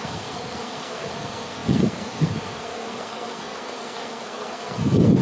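A honey bee swarm in flight buzzing steadily, thousands of bees milling in the air around their cluster on a branch. Brief low gusts of wind noise on the microphone come about one and a half seconds in and, louder, near the end.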